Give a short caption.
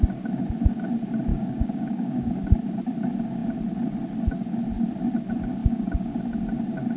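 Steady hum of an idling vehicle engine, with scattered low thumps.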